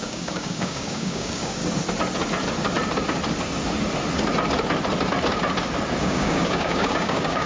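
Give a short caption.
Heritage railway passenger coaches rolling past at low speed, their wheels clattering over the rail joints in a steady run.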